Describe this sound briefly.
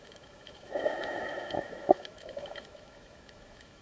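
Muffled underwater water movement picked up by a camera swimming along a reef.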